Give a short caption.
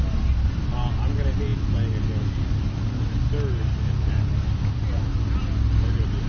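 Indistinct distant voices from players and onlookers over a steady low rumble.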